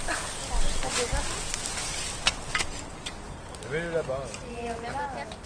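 Garden rakes and forks dragging dry straw mulch off a bed: rustling and scraping with sharp clicks. Children's voices come in about four seconds in.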